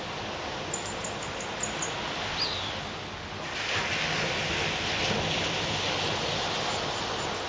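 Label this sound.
ocean waves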